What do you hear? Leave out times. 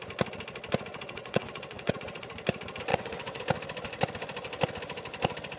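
Maytag washing-machine gasoline engine, a small air-cooled two-stroke, running at a steady idle.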